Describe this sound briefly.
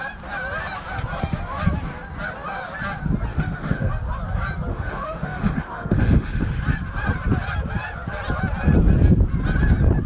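A large flock of Canada geese honking as it flies over: a dense chorus of many overlapping calls that never lets up. It is broken several times by loud low rumbles.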